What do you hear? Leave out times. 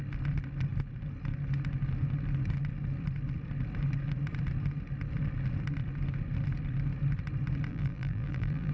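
Steady wind rush and road noise on the microphone of a camera moving along with a road bike at riding speed.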